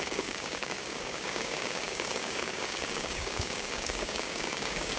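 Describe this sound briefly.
Steady rain falling on a surface: an even hiss sprinkled with many small raindrop taps, unchanging throughout.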